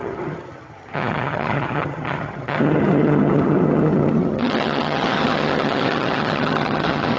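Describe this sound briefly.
Battle sounds of machine-gun and rifle fire in long rapid bursts, broken by a few short lulls.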